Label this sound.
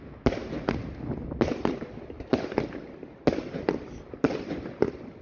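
firework cake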